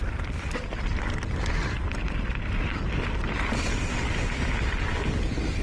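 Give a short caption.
Mountain bike riding fast down a loose gravel and slate trail: a steady rush of wind buffeting the microphone over the tyres' rumble and crunch on stones.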